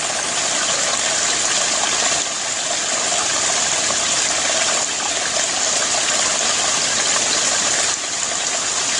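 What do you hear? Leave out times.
Small, shallow rocky brook babbling and trickling over stones, a steady, unbroken rush of water.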